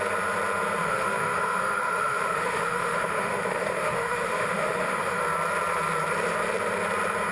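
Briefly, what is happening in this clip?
Quadcopter drone's electric motors and propellers.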